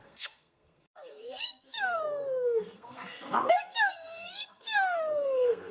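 A small white dog whining in a run of long, drawn-out cries, most of them sliding down in pitch.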